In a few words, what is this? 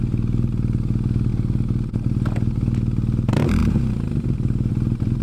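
motorcycle engine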